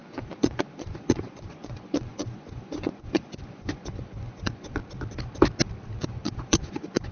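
A hammer tapping a small metal punch into the centres of MDF squares, a quick irregular run of sharp taps, marking the centres for drilling. A low steady hum runs underneath.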